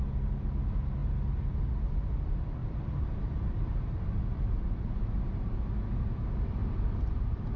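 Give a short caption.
Car cruising at highway speed on the Autobahn, heard from inside the car: a steady low rumble of tyre and road noise with engine hum, unchanging throughout.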